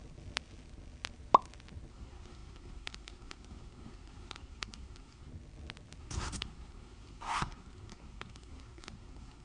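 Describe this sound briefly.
A short scratchy rustle.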